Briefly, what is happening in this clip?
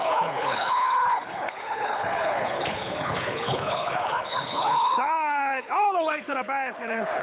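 Basketball being dribbled on a hardwood gym floor during live play, with shoes squeaking and players and spectators calling out, all echoing in the large gym.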